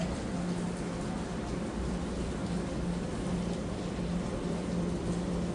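Taiwan Railway EMU900 electric multiple unit standing at the platform, its rooftop air-conditioning and auxiliary equipment running with a steady hum.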